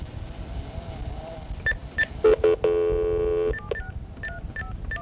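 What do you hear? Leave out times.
Telephone line hiss.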